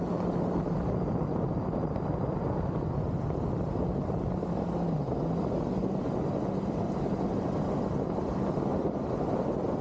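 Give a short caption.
Kawasaki Z900's inline-four engine running at steady revs on the move, mixed with wind rush.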